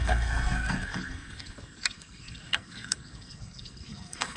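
Spinning reel being wound in, under a low rumble of wind on the microphone, followed by a few sharp clicks.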